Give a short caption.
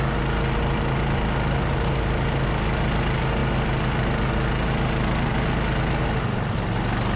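20 hp engine of a homemade snowmobile with a CVT running steadily under way across snow.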